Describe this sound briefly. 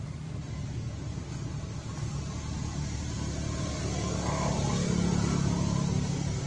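Motor traffic passing on a nearby road, engines and tyres swelling and fading as about four vehicles go by, over a steady low hum.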